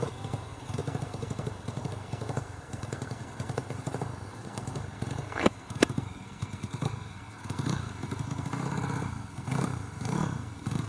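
Modified Vespa Sprint two-stroke scooter engine, fitted with a 68 mm big-bore piston and carburettor, running hard under acceleration. Its pitch climbs and drops over and over. There is a sharp click about five and a half seconds in.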